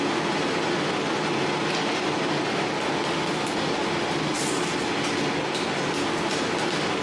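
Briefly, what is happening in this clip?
Hose-fed gas torch burning with a steady, continuous rushing noise, the flame used to heat cane for bending. A few faint taps sound over it.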